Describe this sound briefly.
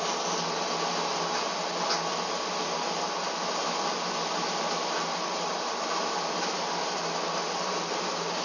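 Diesel injection pump test bench running at a steady speed, driving an Isuzu 4JB1 injection pump under calibration: a constant mechanical whir with a steady hiss from the test nozzles spraying.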